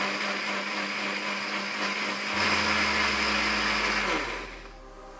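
Electric countertop blender running at full speed, grinding soybeans with water into soy milk; it stops about four and a half seconds in.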